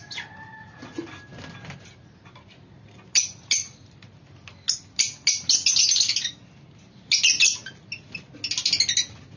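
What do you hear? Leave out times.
A flock of lovebirds chattering.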